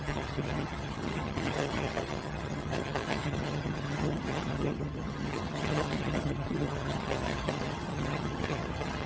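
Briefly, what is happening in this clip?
Green-liveried Chinese conventional passenger coaches rolling past: steady wheel-on-rail noise with many clacks of the wheels over the rails.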